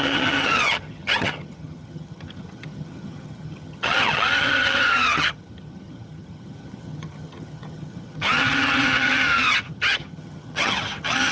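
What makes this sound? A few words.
electric screwdriver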